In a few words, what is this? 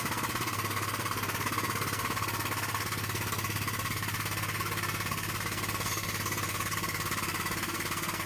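hydraulic pump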